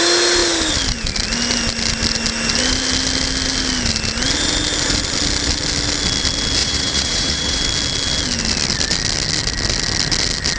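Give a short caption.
The 70 mm inrunner electric ducted fan of an RC jet whining, heard close up from the airframe. Its pitch steps up and down with small throttle changes while the model taxis.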